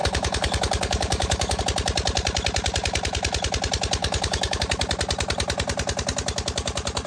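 Old 8 hp Petter diesel engine running steadily under load, driving a belt-driven well water pump. Its exhaust chugs in a fast, even beat of about nine pulses a second.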